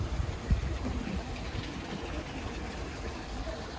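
Steady rush of water pouring into a fishing pond, with a single soft knock just under a second in.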